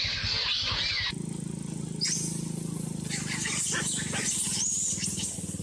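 Long-tailed macaques screaming in high, wavering squeals as they fight and chase, over a low, rapid throbbing hum.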